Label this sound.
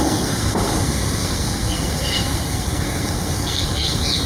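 bird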